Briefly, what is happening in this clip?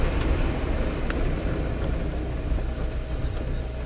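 Car engine and road noise heard from inside the moving car.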